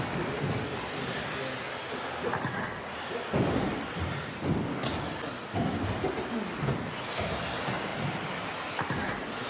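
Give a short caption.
2WD RC buggies racing on an indoor track, their motors whining up and down in pitch as they accelerate and slow, with scattered knocks from landings and impacts. Indistinct voices sound underneath.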